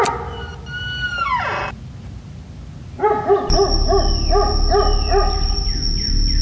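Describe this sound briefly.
A few latch clicks and a drawn-out, falling squeal as the front door opens.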